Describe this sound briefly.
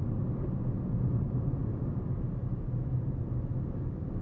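Hyundai Elantra rental car driving, heard from inside the cabin: a steady engine drone over road and tyre noise.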